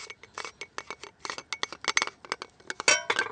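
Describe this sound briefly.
Metal and plastic parts of a meat grinder being handled and fitted together: the steel knife and retaining ring clicking and clinking around a plastic sausage-stuffing nozzle.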